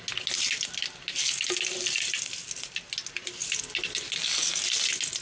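Panch phoron seeds and bay leaves sizzling and crackling in hot ghee and oil in an aluminium kadai, with many small sharp pops. A wooden spatula stirs through the spices in the pan.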